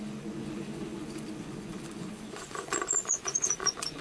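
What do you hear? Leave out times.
Handling noises of turned wooden vase parts being fitted together on a threaded rod: scattered clicks, knocks and light scrapes.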